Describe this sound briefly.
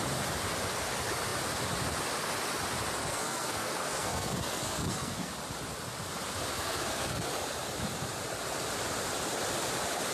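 Muddy rainwater runoff rushing fast down a gully over rocks, a steady rushing roar of floodwater pouring off a waterlogged field.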